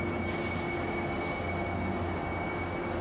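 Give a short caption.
Metro-North push-pull passenger train moving slowly past the station.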